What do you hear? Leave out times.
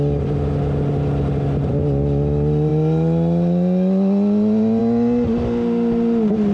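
Yamaha YZF-R6 inline-four running through a LeoVince full-system exhaust.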